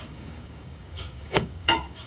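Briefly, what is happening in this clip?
Silicone spatula working flour into a soft butter-sugar-cocoa cream in a glazed earthenware bowl: faint scraping and rubbing with a handful of short, sharp knocks of the spatula against the bowl.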